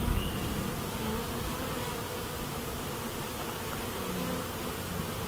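Honeybees buzzing steadily around an open top-bar hive, from a comb crowded with bees held up out of it. There is a soft low thump just under half a second in.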